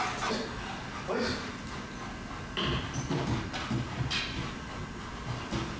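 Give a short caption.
A Briard and its handler moving about on rubber matting as the dog steps up onto a low box.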